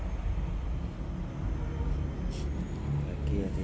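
Low, steady rumble of street traffic, with a brief sharp click about two and a half seconds in.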